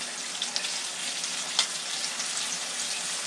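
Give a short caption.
Mangrove snapper fillets sizzling steadily as they pan-fry in a skillet, with a few light clicks of a fork against the pan as the pieces are turned.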